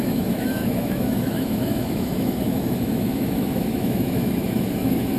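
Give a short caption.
Steady low engine drone, the ongoing machinery noise of an airport apron with a parked jet. Faint voices sit underneath.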